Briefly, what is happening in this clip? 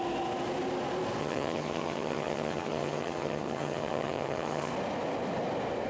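Meitetsu 300-series electric train pulling out of an underground platform.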